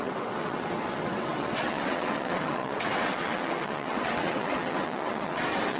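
Heavy hydraulic forging hammer working a red-hot steel billet: a loud, steady industrial din with a sharp strike about every second and a quarter, four blows in all.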